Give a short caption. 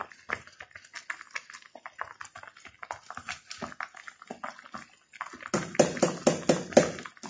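Instant noodles in water cooking in a small electric skillet, with scattered clicks and taps of utensils against the pan.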